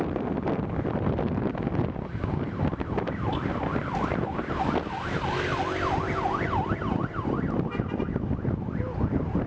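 A vehicle siren sounding a rapid up-and-down yelp for about four seconds in the middle, over the steady rumble and wind noise of driving along in traffic.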